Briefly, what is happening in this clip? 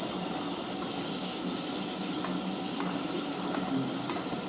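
Steady hiss and hum with faint voices in a locomotive shed.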